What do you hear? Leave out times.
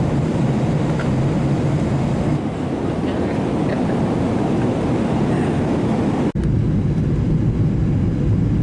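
Airliner cabin noise: a loud, steady, low rumble with a few brief dropouts.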